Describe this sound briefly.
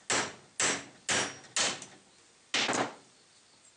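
Sharp metal-on-metal clanks and taps from a hammer and tools on driveshaft U-joint parts, coming at uneven intervals.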